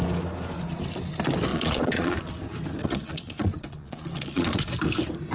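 Irregular clicks, rattles and rustling of corrugated plastic wire loom and plug connectors being handled and tucked into place close to the microphone.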